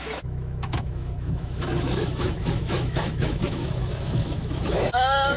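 A car's engine running steadily, heard from inside the cabin, while a hose sprays water over the outside of the car.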